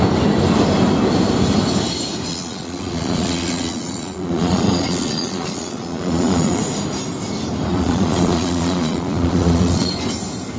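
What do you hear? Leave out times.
Double-stack intermodal container well cars of a freight train rolling past at a grade crossing.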